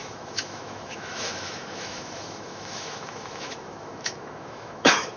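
Cigarette lighter struck once with a sharp click to light a cigarette, over a steady background hiss. Another faint click follows later, then a louder knock near the end.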